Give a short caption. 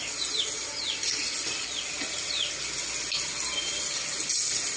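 Pilipit dough strips deep-frying in hot oil: a steady sizzling hiss.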